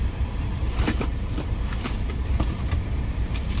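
Low steady rumble of a car heard from inside the cabin, with a few clicks and rustles as a cardboard shoebox lid is opened and the paper inside is handled.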